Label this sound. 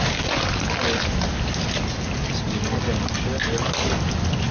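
gravel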